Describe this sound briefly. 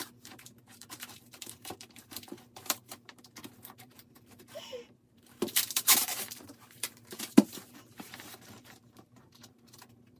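Scissors cutting packing tape on a cardboard shipping box, with irregular clicks, scrapes and rustles as the box is handled and turned.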